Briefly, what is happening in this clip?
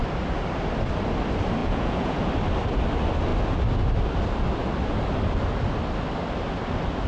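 Surf breaking and washing up a sandy beach, a steady hiss that swells and eases slightly, with wind rumbling low on the microphone.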